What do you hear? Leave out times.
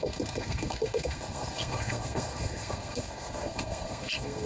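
Scattered light clicks, taps and knocks of hand work at a workbench, with a finish tin and small tools being handled and set down.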